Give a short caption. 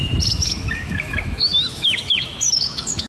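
Songbird chirping and singing in a quick run of high whistles and short gliding notes, over a low wind-like rumble.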